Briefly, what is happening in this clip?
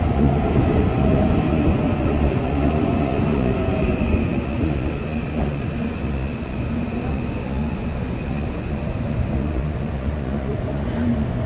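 Electric commuter train running past along the platform: a dense rumble of wheels and motors over a steady low hum.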